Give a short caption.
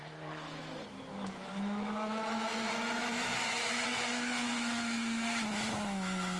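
Competition cars' engines at high revs, one car after another: each engine note climbs in pitch and drops back sharply at gear changes, over and over.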